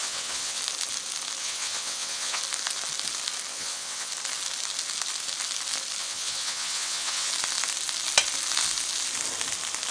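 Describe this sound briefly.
Two seasoned chicken breasts sizzling in hot rapeseed oil in a frying pan.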